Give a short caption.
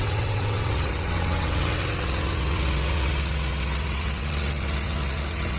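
New Holland 3630 tractor's three-cylinder diesel engine running steadily as it pulls two trailers heavily loaded with sugar cane.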